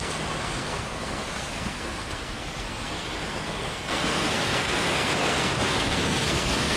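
Ocean surf washing and breaking against the boulders of a rock jetty, with wind on the microphone. A brief click just after the start; the surf becomes suddenly louder about halfway through.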